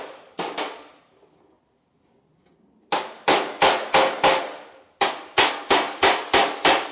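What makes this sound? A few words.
hammer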